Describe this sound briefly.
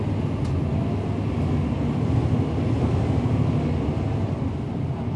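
On board a NABI 40-foot transit bus, its rear-mounted Cummins ISL9 diesel engine runs with a steady low rumble, heard from the back seats, with the radiator fan running.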